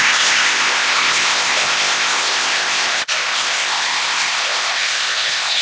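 Audience applauding: a dense, steady clapping that begins abruptly and tapers near the end.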